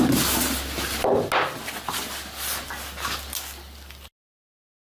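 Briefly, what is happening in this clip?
Repeated dull knocks of a wooden rammer tamping the contents down inside a cardboard firework casing, mixed with the clatter of small pieces being handled and dropped into the tube.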